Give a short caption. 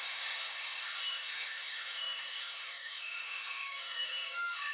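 Angle grinder disc back-gouging a steel weld seam: a continuous grinding rasp with a steady whine from the disc biting into the metal.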